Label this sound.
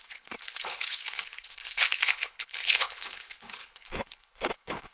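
plastic wrapper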